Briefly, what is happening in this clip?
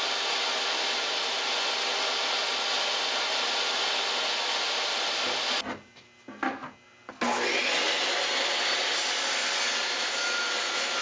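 Portable jobsite table saw running at full speed while a board is ripped through the blade: a steady high whine with the rasp of the cut.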